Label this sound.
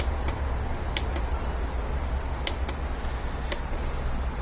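remote controller buttons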